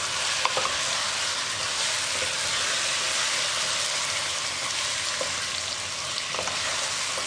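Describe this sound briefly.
Marinated chicken pieces and fried onions sizzling steadily on high heat in a non-stick pan, stirred with a spatula that scrapes and taps lightly a few times.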